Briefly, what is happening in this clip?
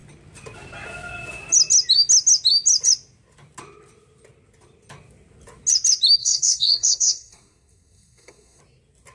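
Cinereous tit (gelatik batu) singing.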